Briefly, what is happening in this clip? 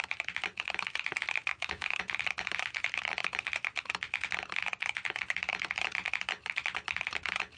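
Typing sound test on a Keychron Q5 Max full-size aluminium gasket-mount mechanical keyboard with Gateron Baby Raccoon linear switches, Keychron KSA keycaps, lubed Durock V2 stabilizers and all case foam installed. A fast, continuous run of keystrokes, broken by a few brief pauses.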